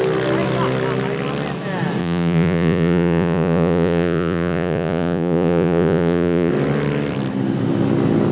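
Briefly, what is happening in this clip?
Several small racing minibikes' engines run hard around the track together, their overlapping notes rising and falling as the riders rev out and back off through the corners.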